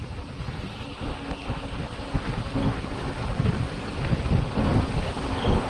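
Wind buffeting the microphone: a gusty, rushing rumble that grows louder about a second in and stays loud.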